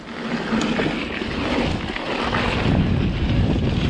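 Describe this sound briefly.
Wind buffeting an action camera's microphone over tyre rumble on a dirt trail as a mountain bike rides fast.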